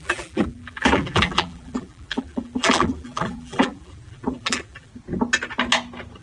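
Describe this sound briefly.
Bolts being threaded by hand into steel running-board mounting brackets under an SUV: a scattering of short, sharp metal clicks and taps as bolts and brackets are handled.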